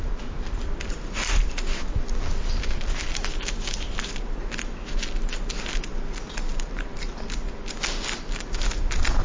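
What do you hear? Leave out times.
A raccoon biting and chewing a Madagascar hissing cockroach: irregular sharp crunches and clicks.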